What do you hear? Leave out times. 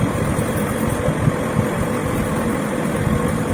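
A steady low hum with a hiss that does not change in level.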